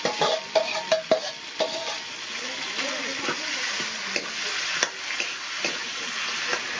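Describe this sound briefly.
Spiced, onion-laden pieces tipped into hot oil in a metal kadai and sizzling loudly.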